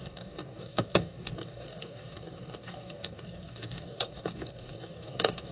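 Scattered light clicks and knocks of dishes, jars and cans being handled on a table, a few sharper ones about half a second in and near the end, over a low steady hum.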